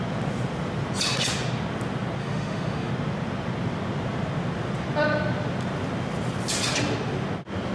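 A voice gives short pitched calls about five seconds apart, and each call is followed about a second and a half later by a brief noisy swish as the taekwondo students move together in their uniforms. A steady low hum lies under it all.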